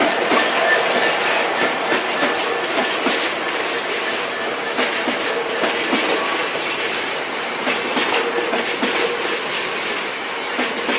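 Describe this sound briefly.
Freight train of hopper wagons rolling past.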